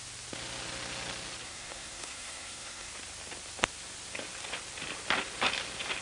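Steady hiss of an old optical film soundtrack with scattered clicks and knocks: a single sharp crack about three and a half seconds in and a short cluster of louder knocks around five and a half seconds in.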